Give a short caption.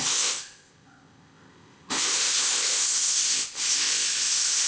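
Sauber Brilliance steam cleaner jetting steam.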